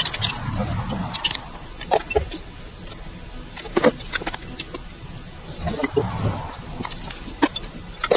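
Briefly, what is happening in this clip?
Irregular metallic clinks, taps and ticks of hand tools and engine parts being handled while an engine is taken apart, with a few sharper knocks among them.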